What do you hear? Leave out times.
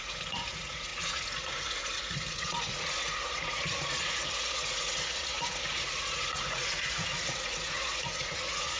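Raw mutton pieces sizzling in hot oil in a pressure cooker as they are browned, stirred with a spatula that now and then knocks and scrapes against the pot.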